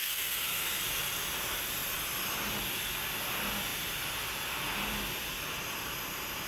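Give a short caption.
Steady loud hissing in the cab of an ALS coach.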